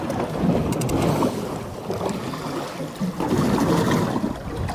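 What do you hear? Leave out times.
Choppy water slapping against the aluminium hull of an anchored Barcrusher 615C boat, coming in uneven surges, with wind buffeting the microphone.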